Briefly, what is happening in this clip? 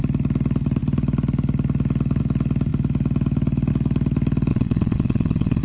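BMW R nineT's boxer-twin engine idling steadily through a Zard titanium twin slip-on exhaust.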